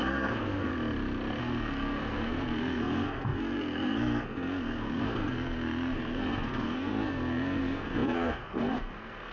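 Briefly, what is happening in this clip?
Beta enduro motorcycle engine revving up and down constantly as the bike is ridden over rocky single track.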